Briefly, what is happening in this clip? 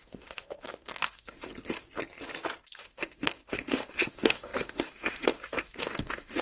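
Close-miked crunching and chewing of fried chicken: crisp coated batter cracking in quick crackles between bites, with wet chewing in between.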